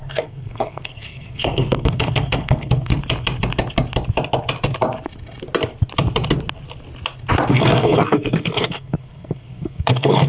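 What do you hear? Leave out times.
Thick freezer frost being scraped and broken off the freezer walls by hand.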